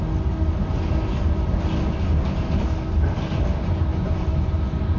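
Tram running along the track: a steady low rumble of wheels on rails, with a constant hum and some brief clatter about one to three and a half seconds in.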